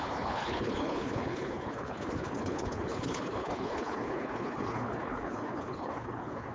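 A car drives past on the street, its engine and tyre noise swelling and then easing, over steady street noise.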